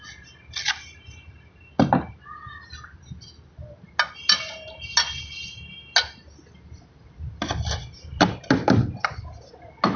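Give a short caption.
Terracotta barrel roof tiles being handled and set in mortar: sharp knocks and clinks of clay on clay and on the concrete roof. A few scattered taps come first.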